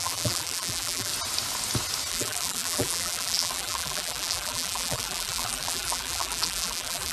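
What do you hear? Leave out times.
Battered chicken strips deep-frying in hot oil in a pan.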